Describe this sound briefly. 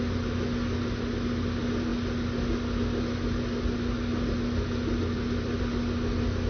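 Large electric fan running steadily: an even rush of air with a constant motor hum.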